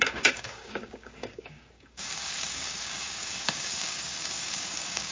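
Wooden salad servers tossing salad in a glass bowl, a few clicks and knocks. About two seconds in, this cuts to a loud, steady sizzle of steaks and sausages frying on a grill grate.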